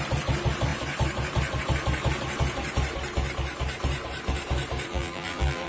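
Classic BSA single-cylinder four-stroke motorcycle engine idling with an even, slow beat of about five or six exhaust thumps a second.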